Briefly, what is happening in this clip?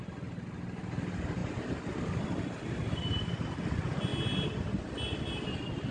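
Road traffic heard from a moving vehicle: a steady low rumble of engines and tyres, with short horn toots from cars and motorbikes now and then.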